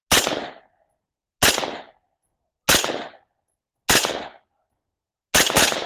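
Six shots from a suppressed AR-style rifle, fired one at a time about a second and a quarter apart, the last two close together, each a sharp crack with a short fading tail. The rifle is running an adjustable bolt carrier group fitted to cure over-gassing with the suppressor.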